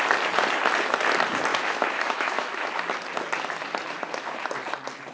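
Audience applauding, a dense patter of many hands clapping that gradually dies away toward the end.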